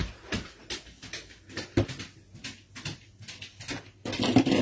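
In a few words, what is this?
handling noise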